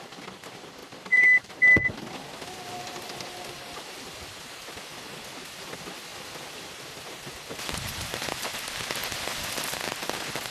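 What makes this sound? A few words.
rain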